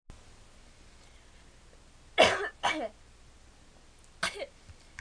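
A woman coughing: two coughs in quick succession, then a third about two seconds later.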